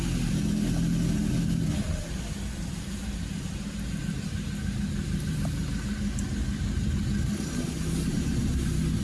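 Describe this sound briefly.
Car engine and road rumble while driving slowly, the engine note rising and easing a few times.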